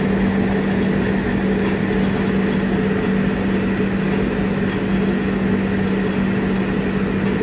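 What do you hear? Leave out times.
Steady mechanical hum of a running motor, a low constant drone that never changes in pitch or level.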